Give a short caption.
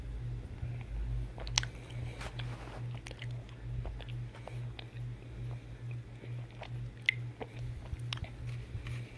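Close-up chewing and biting, with scattered sharp crackles that fit the handled foil wrapper of the chocolate egg. A steady low hum runs underneath.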